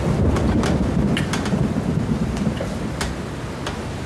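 Scattered small clicks and taps from hands working a small object, over a low, uneven rumble.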